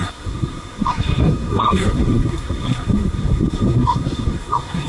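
Pit bull puppy whining and crying in a string of short, high-pitched cries that rise and fall in pitch. It is the crying of a puppy stuck in a dog wheelchair, which the owner takes for wanting out of the cart rather than pain.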